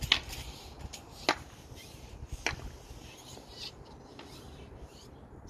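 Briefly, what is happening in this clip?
Hockey stick stickhandling on a trampoline mat.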